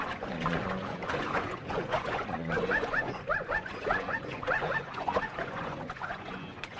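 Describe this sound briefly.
Water splashing and sloshing as a spotted hyena wades through shallow water.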